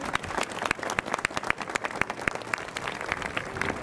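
A large crowd clapping hands in sustained applause: a dense, even patter of many claps.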